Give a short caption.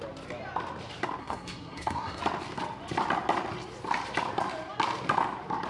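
A small rubber ball in a doubles rally, slapped by gloved hands and smacking off the concrete wall and ground in sharp slaps at irregular intervals. Players' voices and calls run in between.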